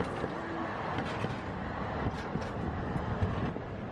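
A city tram passing close by on street rails: a steady rumble mixed with street traffic noise, with a scatter of short sharp knocks.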